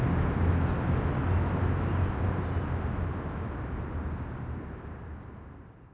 AEROProp low flying airplane 02 tk SASSMKH8020
A small aircraft flies over my apartment in the night.
Microphones: Sennheiser MKH 8020 in SASS
Recorder: Zaxcom Maaxx
airplane, fly-by, urban